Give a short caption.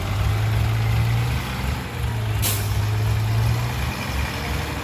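Loaded Hyundai dump truck's diesel engine running under load with a low, pulsing drone.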